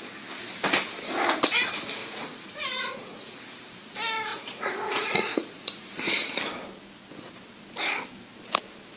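Domestic cat giving two short, wavering meows, about three and four and a half seconds in, with faint rustling and soft taps around them.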